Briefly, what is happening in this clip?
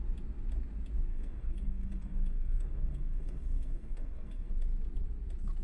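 Car engine and road rumble heard inside a moving car's cabin: a steady low rumble with an engine tone.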